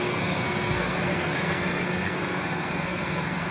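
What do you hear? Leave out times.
Loram rail grinder train passing with its diesel engines running, a steady hum under a wide rushing noise.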